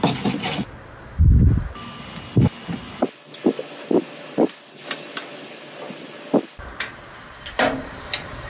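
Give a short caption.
Light clicks and taps of a spoon working flour on a metal tray.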